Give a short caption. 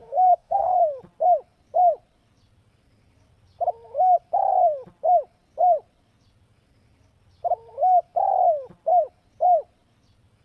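Spotted dove (tekukur) cooing: the same phrase of several coos.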